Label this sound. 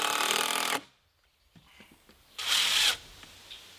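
impact driver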